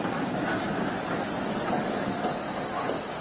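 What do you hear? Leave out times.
Metropolitan Railway E Class No.1, a 0-4-4 steam tank locomotive, running slowly with a steady hiss of steam and irregular clanks and knocks from its wheels and motion.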